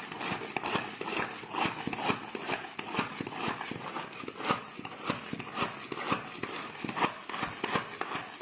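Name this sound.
food chopper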